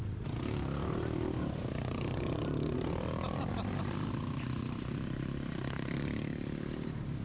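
Engine of a 4x4 vehicle running steadily as it drives.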